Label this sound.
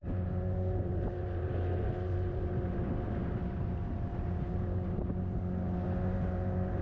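boat motor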